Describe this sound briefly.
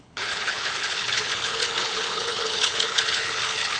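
Battery-powered Plarail toy train running, its small motor giving a steady whine with plastic rattling on the track.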